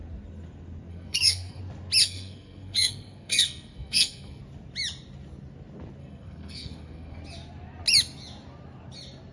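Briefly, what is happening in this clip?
Rose-ringed parakeet calling.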